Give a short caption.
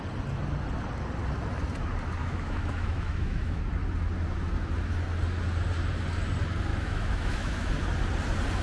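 City street traffic on wet roads: cars passing one after another, their engines rumbling and their tyres hissing on the rain-soaked asphalt, swelling and fading as each goes by.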